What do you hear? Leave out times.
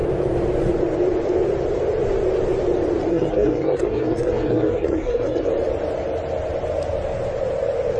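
Wind blowing in a storm.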